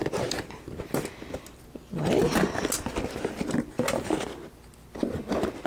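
Scissors cutting and scraping at the packing tape on a small cardboard box: scattered clicks, scratches and rustles, with a short pause near the end.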